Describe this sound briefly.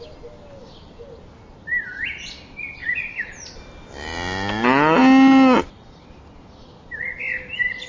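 Farmyard sounds.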